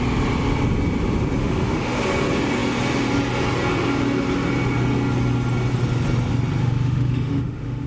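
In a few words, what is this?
dump truck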